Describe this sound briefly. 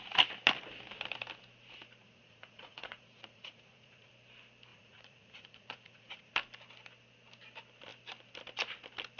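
Scissors cutting through a stiff clear plastic blister pack, with many sharp snips, clicks and crackles of the plastic.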